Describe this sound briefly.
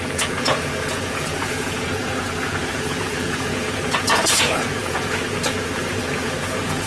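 Broth of simmered Pacific cod roe and vegetables boiling in an aluminium saucepan: a steady bubbling hiss.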